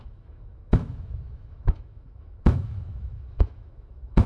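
Starmine fireworks barrage: aerial shells bursting in quick succession, with about six sharp booms roughly one every 0.8 seconds, each trailing off in a rolling echo.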